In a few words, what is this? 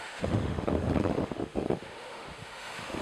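wind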